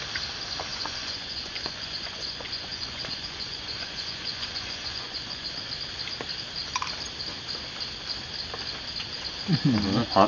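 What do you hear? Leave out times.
Forest chorus of calling frogs: a steady high-pitched pulsing trill throughout.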